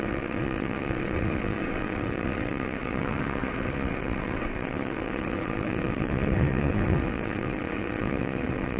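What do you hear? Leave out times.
Honda C70 70cc single-cylinder four-stroke motorcycle engine running at a steady cruise, a constant droning note with road noise.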